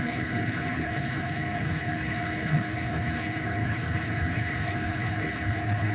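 Steady electrical hum made of several constant tones, over a faint low rumble, with one soft thump about two and a half seconds in.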